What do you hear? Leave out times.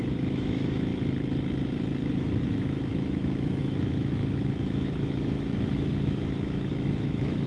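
Harley-Davidson Sportster XL1200N's air-cooled V-twin running while the bike is ridden.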